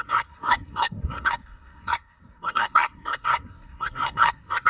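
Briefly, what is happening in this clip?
A flock of geese calling overhead: many short, overlapping honks and cackles repeating quickly and without a break, over a low rumbling noise.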